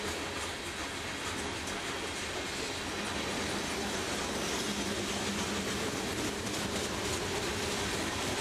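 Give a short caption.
Loaded coal hopper cars of a Canadian Pacific coal train rolling steadily past on curved track: the continuous noise of steel wheels on rail.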